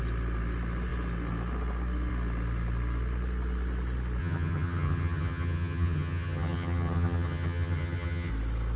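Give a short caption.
Heavy diesel engine of a bulldozer running steadily.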